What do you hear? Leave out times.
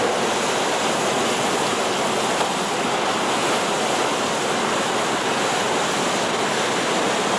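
Steady rush of churning sea water and wind, from the spray and wake of a small motor launch running fast close alongside a ship's hull.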